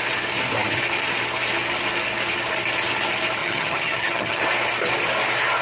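Pork adobo sauce still bubbling and sizzling steadily in a hot stainless-steel skillet after the burner has been switched off, with a couple of light clicks of a serving spoon.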